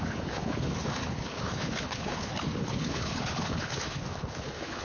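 Shallow seawater splashing and lapping as a dog paddles and scrambles in the surf, with wind noise on the microphone; a few short sharp splashes in the middle.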